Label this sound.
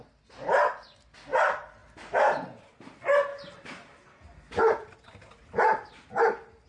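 dog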